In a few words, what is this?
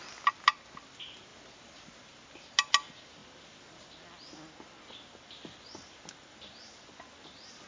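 clicks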